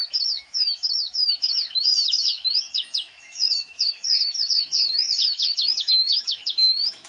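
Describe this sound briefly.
A dense chorus of small birds chirping and twittering: rapid high notes overlapping without a break, with a few longer whistled notes now and then.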